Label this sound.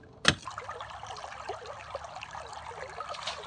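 hand tool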